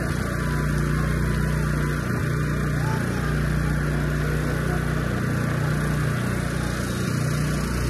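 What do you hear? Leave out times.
A steady low mechanical hum with a constant drone, running evenly throughout.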